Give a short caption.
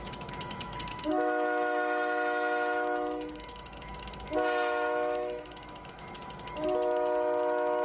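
A train rolling past with a clattering rumble and a thin steady squeal.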